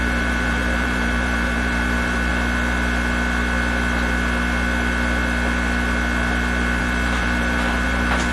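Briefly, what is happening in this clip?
Steady electrical hum made of several fixed tones.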